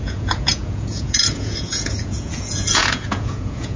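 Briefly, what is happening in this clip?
Precision screwdriver unscrewing tiny screws from a scale-model car door panel: scattered light clicks and scrapes of the blade in the screw heads, with a few small metallic clinks, and quiet between them.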